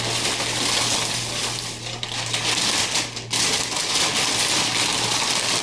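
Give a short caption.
Plastic shopping bags rustling and crinkling as they are handled and pulled about, in surges with brief pauses.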